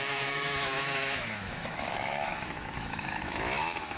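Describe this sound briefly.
Tuned two-stroke scooter engines revving hard off-road, a buzzing whine that repeatedly climbs in pitch and falls back as the throttle is opened and closed.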